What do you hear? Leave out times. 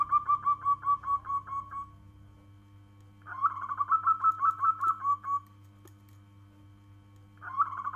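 Zebra dove (local perkutut) cooing.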